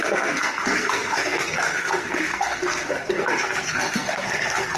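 Water splashing and sloshing inside a stainless steel pot as a small child's hands paddle in it, a quick irregular run of small splashes that dies down near the end.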